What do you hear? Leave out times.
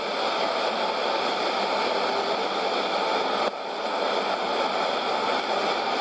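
Shortwave broadcast on 9676.9 kHz received in AM mode on a Sony portable receiver. Its FM modulation comes out as a loud, steady rushing hiss of static-like noise.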